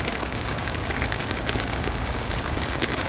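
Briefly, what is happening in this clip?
Steady rain falling, with many small drops ticking close by and a low rumble underneath.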